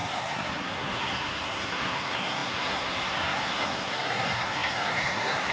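Small sea waves breaking and washing up a sandy beach: a steady, even rush of surf.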